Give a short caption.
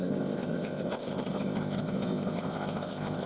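Fish frying in oil in a small pan over a camping burner, a steady sizzle that grows louder as the pan heats.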